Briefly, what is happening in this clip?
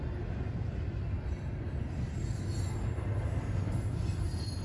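CSX intermodal freight train at a grade crossing.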